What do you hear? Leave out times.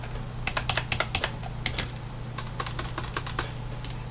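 Typing on a computer keyboard: irregular runs of keystrokes with short pauses between them, over a low steady hum.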